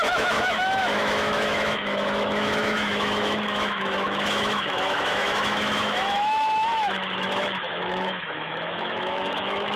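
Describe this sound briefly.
Mitsubishi Mirage doing a burnout: the engine held at high revs while the spinning tyres squeal against the road.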